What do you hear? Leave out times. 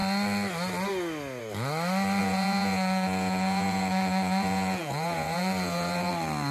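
Two-stroke New West chainsaw running at full throttle while cutting a coconut palm trunk, its pitch dipping and recovering again and again.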